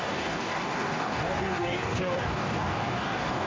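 Hockey arena crowd cheering and applauding in a steady din, with scattered voices shouting through it.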